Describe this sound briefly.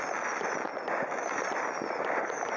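Many fireworks and firecrackers going off across a city at once: a dense, continuous crackle of distant bangs and pops.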